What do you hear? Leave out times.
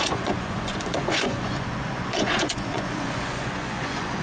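Clicks and knocks from handling the car's glove box and interior trim over a steady low hum.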